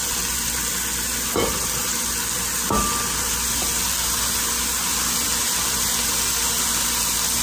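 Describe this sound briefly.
Diced onion, carrot and celery sizzling steadily in melted butter in an enamelled cast-iron Dutch oven as they are tipped in from a plate.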